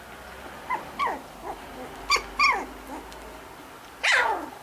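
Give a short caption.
White puli puppies giving short, high yelps and whimpers as they tussle.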